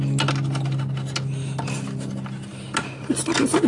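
Light clicks and ticks of bulb sockets and cloth-covered wiring being handled and pushed into the back of a Thunderbird's sheet-metal dash, with a steady low hum in the background that fades out about three seconds in.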